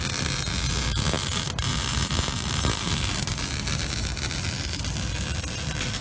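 Maserati Quattroporte exhaust running through straight pipes with the mufflers deleted, heard right at the tips: a loud, steady rush of exhaust over a low rumble.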